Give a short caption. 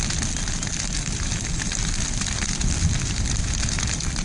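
Brush pile of tree limbs burning, crackling and popping steadily over a low rumble.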